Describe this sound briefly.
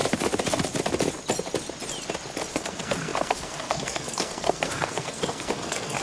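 Horses' hooves clip-clopping, a dense, continuous run of quick knocks.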